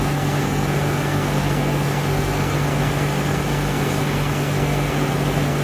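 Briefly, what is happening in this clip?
Wood pellet production line machinery running: a loud steady industrial drone of electric motors, fans and conveyors with several steady hum tones.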